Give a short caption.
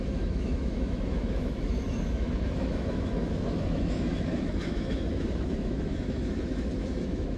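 Freight cars of a mixed manifest train rolling past at steady speed: a continuous rumble of steel wheels on rail with rhythmic clatter over the rail joints, and a few brief high squeals from the wheels.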